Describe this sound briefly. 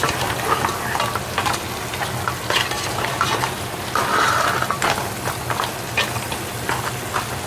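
Brown crab pieces and leeks sizzling in a pot while a wooden spatula stirs and turns them.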